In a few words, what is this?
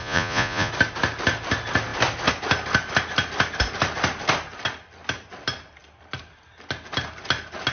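hammer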